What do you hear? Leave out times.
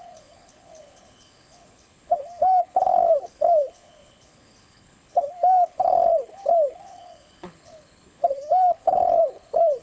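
A dove cooing close by.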